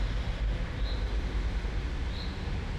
all the mornings of the ... - may 31 2013 fri